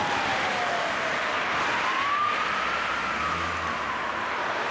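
Wail siren of a responding fire service vehicle, rising and falling slowly about once every four to five seconds and growing fainter, over the noise of passing car traffic.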